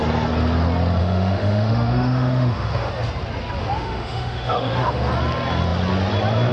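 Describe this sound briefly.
Several school bus engines running and revving together in a demolition derby, their pitch climbing and falling over and over as the buses push and ram each other.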